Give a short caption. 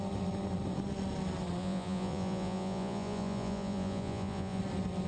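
Blade 350 QX quadcopter's motors and propellers buzzing steadily in flight, heard up close from the airframe; the pitch wavers and shifts several times as the throttle changes while it climbs and manoeuvres.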